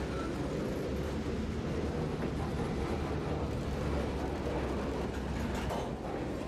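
Freight cars rolling past at close range: steel wheels on the rails making a steady rolling noise, with a few faint clicks about five and a half seconds in.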